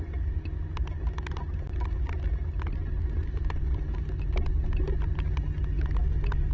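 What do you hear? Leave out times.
Heavy rain and wind on an outdoor camera microphone: a loud low rumble with scattered ticks of raindrops striking the camera.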